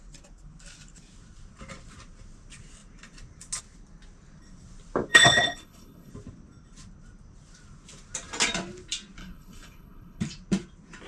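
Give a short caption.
Crackling and rustling of a small wood fire being got going.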